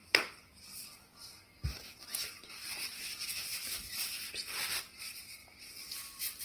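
A child biting and chewing a juicy slice of melon close to the microphone: a sharp mouth click about half a second in, then soft wet chewing and sucking sounds.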